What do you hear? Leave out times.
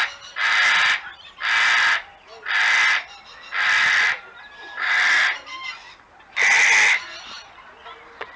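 A cockatoo screeching.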